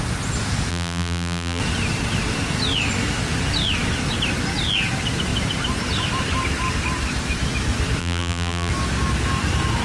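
Birds chirping outdoors: a few quick falling chirps and short runs of repeated notes, over a steady low rumble.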